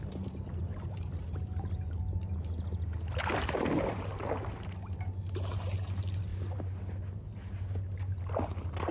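Hooked bass splashing and thrashing at the water's surface as it is reeled in. There is a big splash about three seconds in and several quicker splashes near the end.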